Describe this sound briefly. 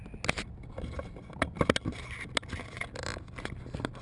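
Handling noise aboard a kayak: scraping and irregular clicks and knocks as the camera and gear are moved and set in place.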